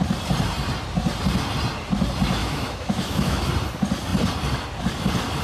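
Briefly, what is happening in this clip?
Container freight train hauled by a JR Freight EF210 electric locomotive passing close at speed.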